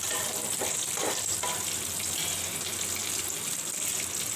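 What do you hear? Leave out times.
Whole spices and bay leaves sizzling in hot mustard oil in a wok, a steady high hiss, while a spatula scrapes and taps the pan as they are stirred.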